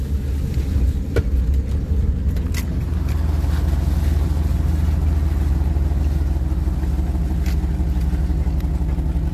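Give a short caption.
Truck engine and drivetrain running at low speed, heard from inside the cab as a steady low rumble.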